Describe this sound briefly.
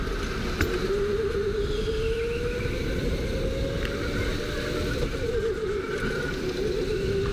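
Go-kart motor whining as it drives laps, its pitch climbing on each straight and dropping sharply into the corners, over a steady low rumble from an onboard camera.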